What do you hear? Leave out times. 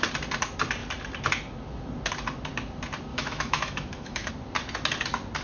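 Typing on a computer keyboard: quick bursts of keystrokes with short pauses between them.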